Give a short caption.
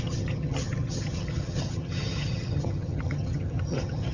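Newborn French bulldog puppies suckling at their mother's teats: scattered small wet smacking clicks and snuffles, over a steady low hum.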